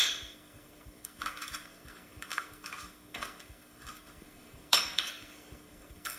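Metal spoon clinking against a small glass bowl while scooping goat cheese, with soft scraping strokes in between as the cheese is spread on toast. Two sharp ringing clinks, one at the start and one about five seconds in.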